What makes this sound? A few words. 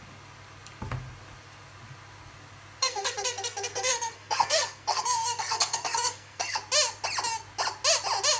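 squeaky toy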